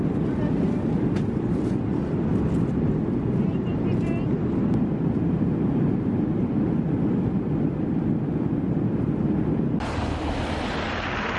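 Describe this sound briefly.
Steady engine and road rumble heard from inside a coach bus.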